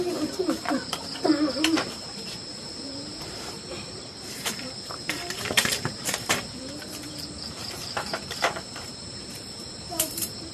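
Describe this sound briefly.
Steady high-pitched insect chorus, typical of crickets, running throughout. Brief bits of voice come in a couple of times, and several sharp clicks and knocks sound.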